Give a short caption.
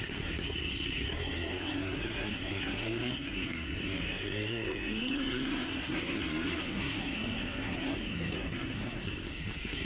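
Husqvarna FC350's four-stroke single-cylinder engine, ridden under load.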